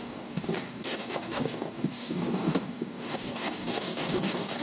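Marker tip scribbling quickly back and forth on paper, colouring in a square, with a few sharp clicks in the first second; the strokes grow faster and louder in the last two seconds, about ten a second.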